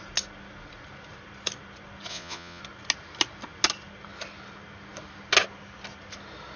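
Irregular sharp clicks and crackles of a clear plastic backing film being peeled off a new phone touchscreen digitizer with pre-applied adhesive, as the glass panel is handled.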